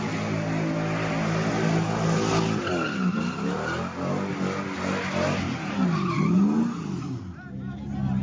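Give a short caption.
V8 engine revving hard while a car does burnouts and donuts, rear tires squealing, the engine note rising and falling as the throttle is worked.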